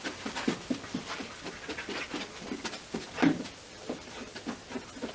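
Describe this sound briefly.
A dog panting as it searches the room for a scent.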